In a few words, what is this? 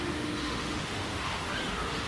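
bird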